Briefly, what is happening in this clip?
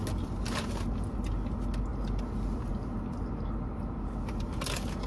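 Steady low rumble inside a car cabin, with a few short crackles from a plastic chip bag being handled.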